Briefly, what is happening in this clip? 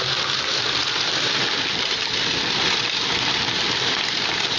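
Homemade ball mill running: a five-gallon plastic paint bucket turning on roller-blade wheels, with heavy steel shot puts and glass marbles tumbling and clattering inside as they grind charcoal. A steady, dense rattle of many small clicks.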